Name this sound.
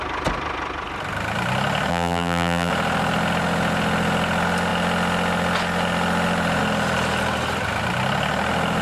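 diesel engine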